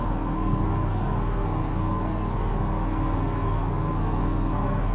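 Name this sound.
spray gun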